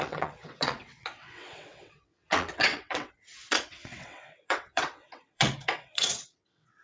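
Irregular knocks and clatter from a pressure cooker being handled: its whistle weight is fitted onto the lid's vent and the cooker is moved about on a gas hob.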